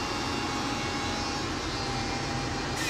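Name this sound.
nail grinder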